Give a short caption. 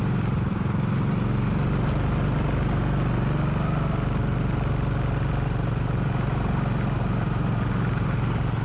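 Steady drone of engines on the move: a motorcycle close by and the single-cylinder diesel of a Kubota RT-120 Plus two-wheel tractor hauling a loaded rice trailer.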